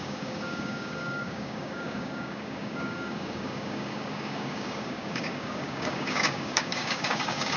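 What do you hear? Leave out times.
Excavator-mounted hydraulic breaker hammering concrete in rapid, evenly spaced blows, in three bursts with short pauses.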